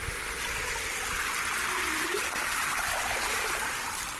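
Spray of water falling on a clay pot and wet concrete ground: a steady splashing hiss that swells a little in the middle, with a few drops ticking sharply.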